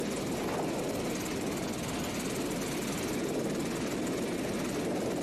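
Helicopter engine and rotor noise heard from on board, a steady even rush throughout.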